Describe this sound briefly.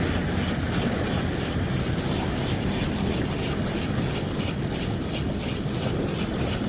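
Cetus Attach 1000 ultralight spinning reel being cranked steadily through a lure retrieve.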